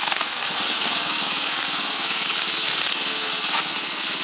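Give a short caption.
6.5 hp Tecumseh OHV single-cylinder four-stroke engine with a straight-pipe exhaust running on a moving mini bike, its pitch falling and rising with the throttle.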